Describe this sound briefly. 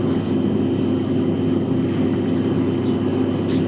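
A steady low hum, like a fan or small motor, with a few faint clicks.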